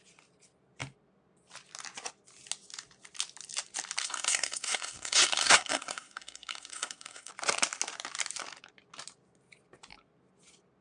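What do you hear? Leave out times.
Foil trading card pack wrappers being torn open and crinkled by hand.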